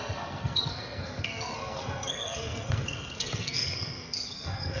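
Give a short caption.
A basketball bouncing repeatedly on an indoor court under players' and onlookers' voices, which echo in the hall.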